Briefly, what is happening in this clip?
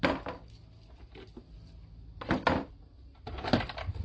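Hard plastic knocks and clatter as a Jeep Wrangler JK's air intake box is pulled apart by hand. There are several sharp knocks.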